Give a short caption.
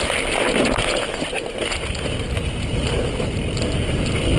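Mountain bike descending a dirt and rock singletrack: a steady rush of wind on the microphone and tyres rolling over dirt, with scattered sharp knocks and rattles from the bike over rocks.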